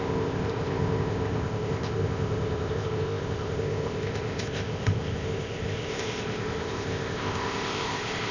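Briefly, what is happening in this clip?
1974 Johnson 6 hp two-stroke outboard motor running steadily at a constant pitch, pushing a small boat along.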